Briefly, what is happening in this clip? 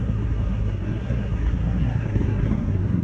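Motorcycle engine running while riding a rough dirt track, with wind noise on the helmet-mounted microphone.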